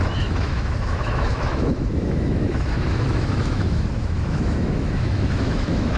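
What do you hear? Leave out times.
Wind rushing over the camera microphone and tyres crunching on gravel as a downhill mountain bike descends at speed, with a constant clatter of knocks from the bike over rough ground.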